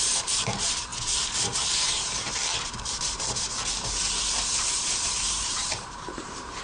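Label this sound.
wiping wood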